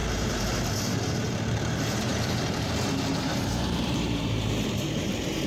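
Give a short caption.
Heavy diesel engine running steadily with a low hum.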